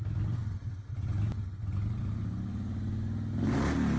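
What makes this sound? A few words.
motorcycle engine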